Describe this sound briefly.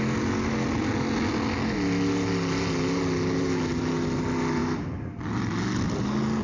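Lifted mud trucks on big paddle tyres running hard through a mud pit: the engine revs climb and hold at high throttle, ease off and climb again, while the tyres churn and sling wet mud.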